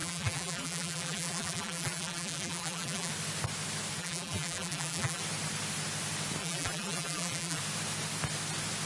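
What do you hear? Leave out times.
Steady hiss of static with a low hum underneath and scattered faint clicks, on the light aircraft's radio and intercom audio feed.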